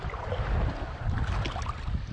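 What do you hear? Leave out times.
Wind buffeting the microphone in gusts over water sloshing and splashing around a kite hydrofoil board in shallow surf, with a few sharp knocks.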